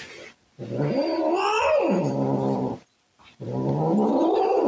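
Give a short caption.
A cat yowling.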